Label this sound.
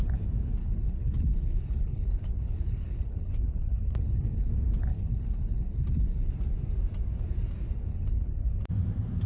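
rumble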